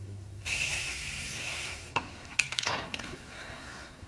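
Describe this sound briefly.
Objects being handled and shifted about: two spells of rustling with a few sharp metallic clinks and clicks in between.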